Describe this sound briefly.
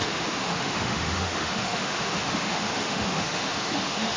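Steady rush of a stream and small waterfall pouring over rocks into a pool, with a few faint clicks.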